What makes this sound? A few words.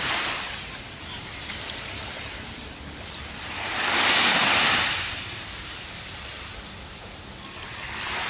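ocean waves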